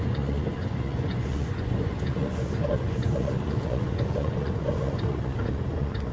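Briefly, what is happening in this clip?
A truck's engine running steadily, a constant low hum, with a faint, regular ticking over it.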